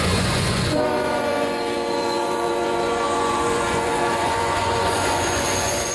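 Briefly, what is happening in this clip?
CSX freight train led by a GE ES40DC diesel locomotive approaching and passing: its air horn sounds a long blast, a shorter one, and a final long blast that drops in pitch as the locomotive goes by, with heavy diesel engine noise between the blasts.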